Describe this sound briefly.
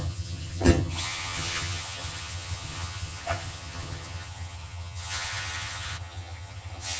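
Masoor dal pakora batter dropped into hot oil in an iron kadai.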